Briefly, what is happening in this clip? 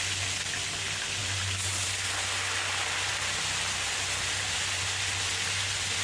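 Small river fish (badar) deep-frying in hot oil in an earthenware wok: a steady, loud sizzle.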